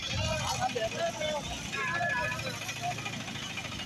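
Voices talking over a steady low rumble of road traffic and idling engines.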